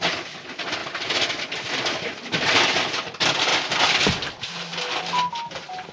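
German shepherd puppy chewing and mouthing a toy among blankets, with irregular rustling of fabric that is loudest in the middle and a couple of faint short squeaks about four and a half seconds in.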